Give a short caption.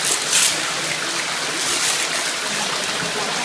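Steady rush and trickle of a shallow creek.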